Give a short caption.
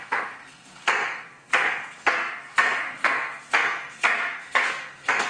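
Knife chopping onion on a cutting board.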